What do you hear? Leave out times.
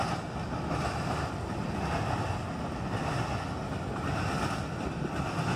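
Canadian Pacific freight train at a grade crossing.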